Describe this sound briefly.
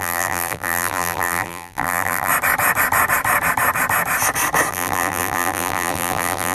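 800-grit sharpening stone on a guided sharpener's rod, stroked rapidly back and forth along a clamped knife edge: a steady run of fine scraping strokes.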